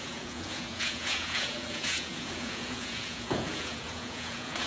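Steady background hum and noise of a working fish-processing room, with a few short clacks and knocks from about one to two seconds in and a heavier thud about three and a half seconds in.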